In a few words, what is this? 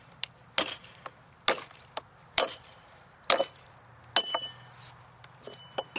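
splitting wedge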